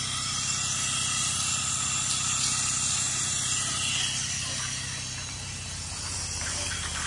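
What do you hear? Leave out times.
Pressure washer rinsing with fresh water through a downstream soap nozzle: a steady hiss of spray over the hum of the machine's engine.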